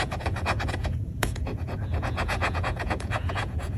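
Metal scratcher tool scraping the coating off a scratch-off lottery ticket in rapid back-and-forth strokes. There is a brief pause a little after a second in, then the scraping resumes.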